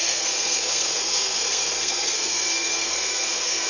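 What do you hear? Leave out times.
NutriBullet personal blender motor running steadily at full speed.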